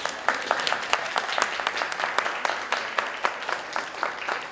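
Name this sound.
audience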